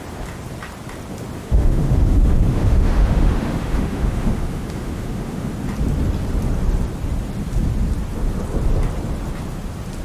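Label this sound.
thunderstorm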